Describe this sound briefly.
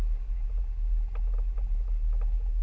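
Mercedes-Benz ML350 BlueTec SUV driving on a dirt track: a steady low rumble with scattered small knocks and clicks from the tyres on dirt and stones.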